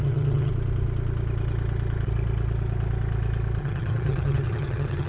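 Kubota L2501 compact tractor's three-cylinder diesel engine running steadily at close range while the front loader lifts its bale spear, the engine note shifting slightly about four seconds in.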